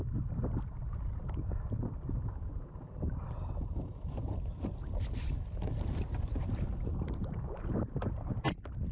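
Wind buffeting the microphone over water splashing against the side of an inflatable boat, with a longer burst of splashing in the middle and a few sharp knocks near the end.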